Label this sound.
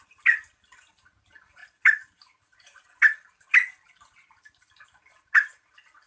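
bulbul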